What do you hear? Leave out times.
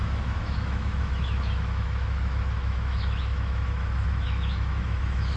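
Heavy diesel truck engine running with a steady low rumble.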